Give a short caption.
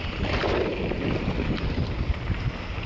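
Wind rushing over the microphone of a camera on a mountain bike riding a rough trail, with scattered clicks and knocks from the bike.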